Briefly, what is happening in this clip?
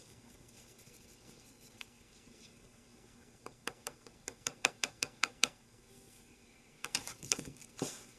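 Sharp taps and knocks on a wooden tabletop as a cat plays with a thin stick.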